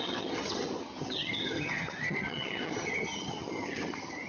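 Songbirds chirping and singing in woodland: a string of short whistled notes and quick pitch glides, with a few soft footsteps on the dirt path.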